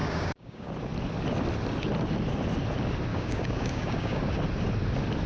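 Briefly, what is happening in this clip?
Steady, loud rush of wind buffeting a hood-mounted action camera on a car at speed, mixed with tyre spray hissing on rain-soaked pavement.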